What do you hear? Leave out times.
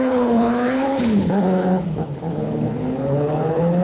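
Sportbike engines revving hard and accelerating past, the pitch climbing and dropping again and again as they rev and pass close by.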